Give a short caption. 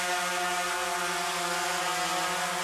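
DJI Phantom 3 quadcopter hovering and turning in place: its four propellers make a steady, buzzing whine of several tones, the pitch shifting slightly as the motors adjust.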